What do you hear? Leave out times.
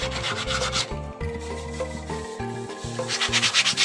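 Sandpaper rubbed rapidly back and forth by hand over the cut corners of a small steel plate made from slotted angle iron, smoothing off the sharp edges. The rubbing comes in several spells with short pauses between.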